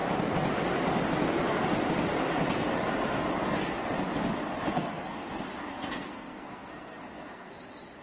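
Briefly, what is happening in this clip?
Keisei 3400 series electric train running through at speed, its wheels clacking over rail joints.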